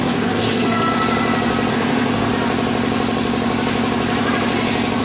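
A steady mechanical drone, like an engine or motor running evenly at idle, with no change in pitch or level.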